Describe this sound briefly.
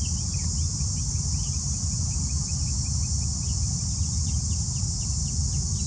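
A steady, high-pitched insect chorus that does not let up.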